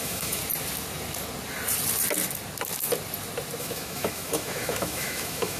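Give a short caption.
Plastic basket-weaving strips rustling and clicking against each other as hands pull and tuck them into a knot.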